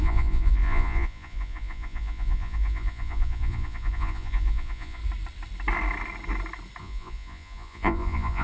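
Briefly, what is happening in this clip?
Wind buffeting a GoPro's microphone during a mountain bike ride, a loud steady low rumble.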